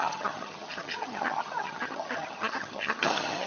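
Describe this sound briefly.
A flock of domestic ducks quacking, many short overlapping calls, as a herding dog drives them.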